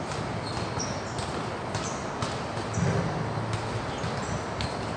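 Steady outdoor background hiss with scattered short, high chirps and light ticks, and a brief low rumble about two and a half seconds in.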